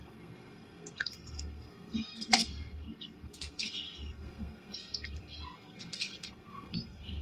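Scattered light clicks and clinks of a steel spoon against stainless steel bowls, some with a short metallic ring, and a sharper click about two and a half seconds in.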